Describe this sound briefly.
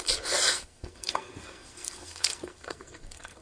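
A person chewing and biting into chicken leg meat and rice.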